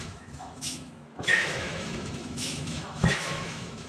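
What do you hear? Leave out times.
Heavy forging hammer striking hot steel in a steady rhythm.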